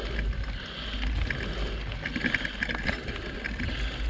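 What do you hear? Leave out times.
Mountain bike riding a dirt forest singletrack: a continuous low rumble of wind on the handlebar-mounted microphone and knobby tyres rolling over packed dirt and leaves, with rattling from the bike.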